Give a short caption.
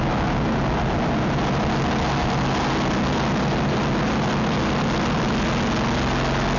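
Race car engine heard from inside the car under racing load, rising and falling in pitch through the laps. It is so loud that the recording is overloaded and distorted.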